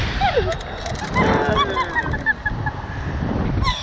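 A rider's high-pitched shrieking laughter: a falling squeal early on, then a quick run of short squeaks. Low, rumbling wind noise runs underneath.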